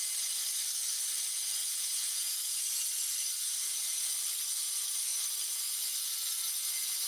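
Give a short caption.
Angle grinder with a GRAFF diamond cutting disc cutting through a steel bar.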